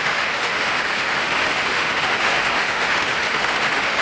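Studio audience applauding steadily, greeting a guest star's introduction.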